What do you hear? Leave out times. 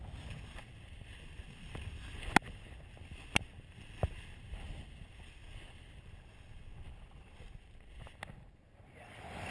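Rushing airflow on the microphone during paraglider flight, swelling and easing in strength.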